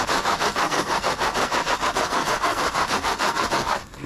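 Foam box of soil shaken rapidly back and forth, the soil shifting and scraping inside at about seven strokes a second, stopping about four seconds in. The shaking drives the nightcrawlers up out of the soil.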